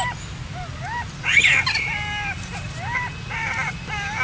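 Baby macaque crying out over and over in short, whimpering calls, about one every half second, while it is grabbed and held upside down by older monkeys. A louder, harsher cry comes about one and a half seconds in.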